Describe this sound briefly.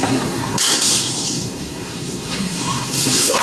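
Chopped tomatoes and masala sizzling in hot oil in an aluminium karahi, while a spatula scrapes and knocks against the bowl and pan rim.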